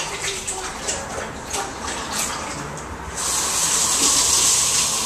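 Kitchen tap turned on about three seconds in and running steadily into the sink, after a few light clicks and knocks.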